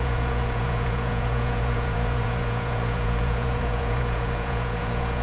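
Steady low electrical hum with a thin hiss: room tone, with no distinct handling sounds.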